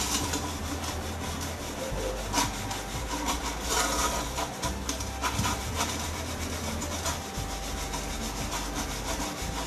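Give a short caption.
Hands scrubbing a copper bottle with Sabena scouring powder: a continuous gritty rasping rub.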